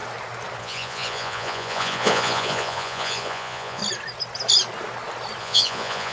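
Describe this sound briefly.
Outdoor ambience of birds calling: many short, high chirps over a steady hiss.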